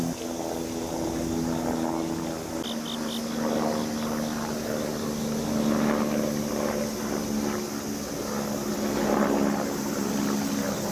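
Steady engine drone made of several low hum tones that shift slightly in pitch, with a short run of rapid high chirps about two and a half seconds in.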